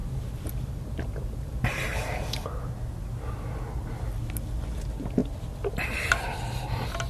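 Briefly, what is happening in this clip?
Sipping from a travel mug, heard as two stretches of slurping and swallowing, over a steady low hum inside a car.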